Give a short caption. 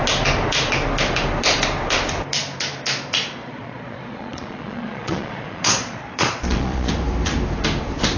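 Hands slapping and patting a lump of moist red clay between the palms to form it into a ball for a Raku tea bowl.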